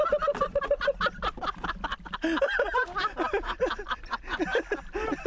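People laughing hard, beginning with a quick run of rapid ha-ha-ha pulses and carrying on in loud, broken bursts of laughter.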